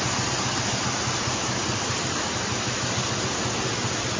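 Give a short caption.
Steady rush of a waterfall: water pouring over rock cascades in a jungle river.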